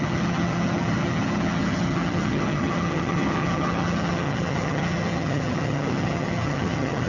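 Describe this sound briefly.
Desktop PC running: a steady hum and hiss of its cooling fans with a faint high whine.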